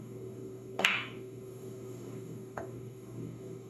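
Cue stroke driving the cue ball into a frozen two-ball pool combination: one sharp click of balls colliding, with a short bright ring. A fainter single click follows nearly two seconds later.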